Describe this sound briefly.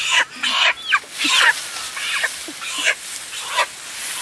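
Chickens squawking over and over in short, harsh calls, the distress cries of birds held upside down by their legs.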